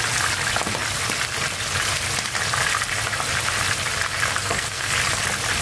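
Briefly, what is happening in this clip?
Hot oil sizzling and crackling steadily around a tail section of ikan semah (mahseer) shallow-frying in a frying pan, with hot oil being ladled over the fish.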